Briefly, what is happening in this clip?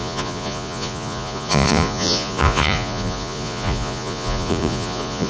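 Thin-sliced beef and onions frying in a stainless steel skillet with a low, steady sizzle, while a spoon stirs and knocks against the pan.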